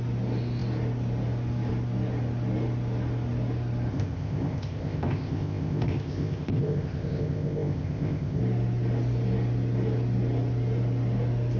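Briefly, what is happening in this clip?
Steady low hum from a running appliance or motor, with a few faint clicks and taps.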